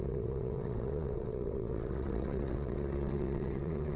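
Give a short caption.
Dirt bike engine running hard on the move, heard from the bike itself, its pitch rising and falling as the throttle opens and closes.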